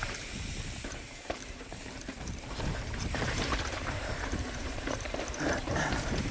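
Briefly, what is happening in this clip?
Mountain bike riding fast down a rough dirt trail: tyres rumbling over dirt, rocks and roots, the bike rattling with frequent knocks over bumps, and wind buffeting the camera's microphone.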